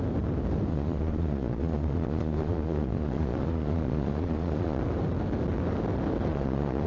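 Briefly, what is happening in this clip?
Steady rush of wind and road noise from a vehicle driving at speed, with wind buffeting the microphone.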